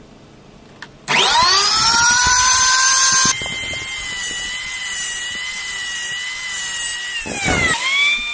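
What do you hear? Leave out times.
Electric miter saw starting up with a rising whine and running at full speed, its pitch dipping and recovering several times as the blade cuts through a block of wood.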